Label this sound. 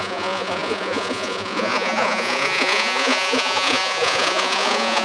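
car engine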